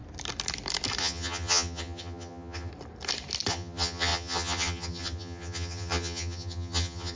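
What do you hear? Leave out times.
Foil wrapper of an Upper Deck SP hockey card pack being torn open and crinkled by hand.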